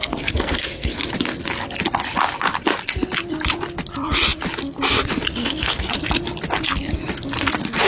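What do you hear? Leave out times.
Close-up eating sounds: crunchy bites and wet chewing of sauce-glazed fried chicken.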